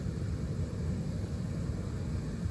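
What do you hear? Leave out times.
Engine-driven inflator fan running steadily, blowing cold air into a hot air balloon envelope lying on its side: a constant low engine-and-propeller drone with no change in pitch.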